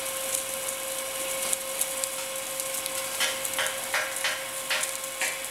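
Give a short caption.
An automated pipe-welding station running with a steady hum, a constant tone and a hiss.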